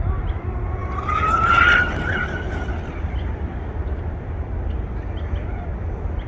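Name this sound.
RC boat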